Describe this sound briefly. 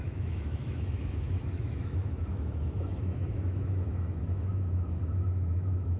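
A westbound BNSF intermodal freight train rolling past close by: a loud, steady rumble of wheels on rail. Faint high wheel squeals come and go.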